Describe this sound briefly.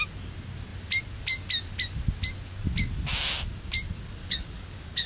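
American crow giving short, harsh caws.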